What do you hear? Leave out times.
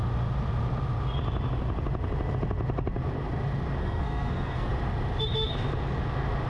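Motorcycle engine running steadily on the move, with a steady low rumble and wind on the microphone, amid street traffic.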